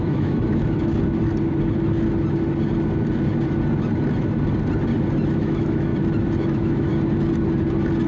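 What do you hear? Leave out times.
Boeing 737-900ER's CFM56-7B turbofan engines running at taxi power, heard inside the cabin over the wing as a steady drone with a strong low tone.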